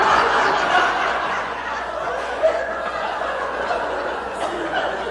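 Audience laughing, loudest at the start and slowly dying down.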